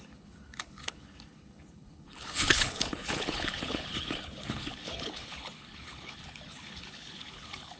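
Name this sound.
fish splash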